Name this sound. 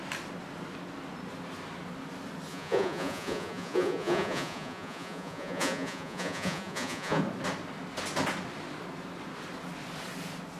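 handled tools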